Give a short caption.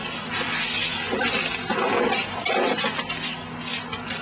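A few short knocks and clinks with light rustling: small objects being handled and knocked about in a plastic bin.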